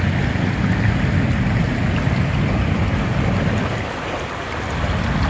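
The swift, muddy Gila River, running high after rain, makes a steady rushing flow with a low rumble underneath. It dips a little about three and a half seconds in.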